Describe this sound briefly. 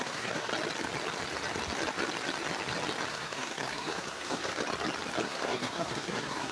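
Heavy rain falling steadily: a dense, even hiss of rain that holds unchanged throughout.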